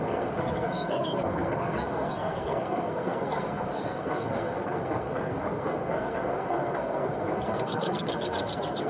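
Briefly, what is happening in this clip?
Heavy freight train's wagons rolling along the track, a steady rumble with rail clatter.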